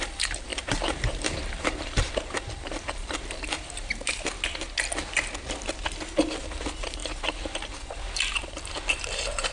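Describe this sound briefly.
Close-up mouth sounds of someone eating fried rice and Manchurian with her hand: chewing with many short wet clicks. Between bites, fingers squish and mix rice on a steel plate.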